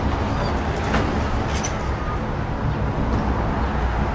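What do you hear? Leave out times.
City street traffic: a steady wash of cars and buses passing.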